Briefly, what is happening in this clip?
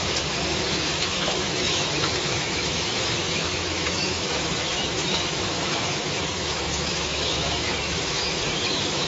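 Steady rain falling on shrub leaves and grass, with many small drop ticks.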